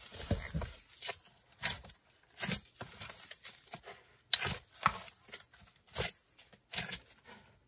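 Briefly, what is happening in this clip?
Clear slime loaded with neon sprinkles and glitter being stretched, folded and pressed by a gloved hand, giving irregular sticky pops and crackles in short runs.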